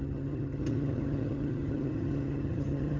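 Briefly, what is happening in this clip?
Yamaha XT225's single-cylinder four-stroke engine running at a steady cruise on a gravel road, with clatter from the loose gravel under the tyres.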